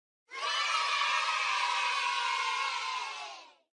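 A group of children cheering together, starting about half a second in and lasting about three seconds before fading out.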